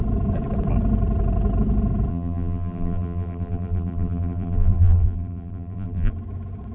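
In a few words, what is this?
outboard motor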